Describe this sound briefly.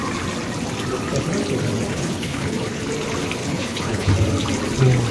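Water trickling and splashing steadily in a shallow koi pool as hands and fish stir the surface.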